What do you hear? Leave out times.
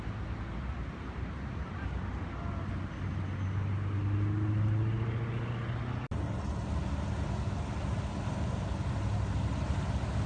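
A vehicle's engine running as it drives through floodwater.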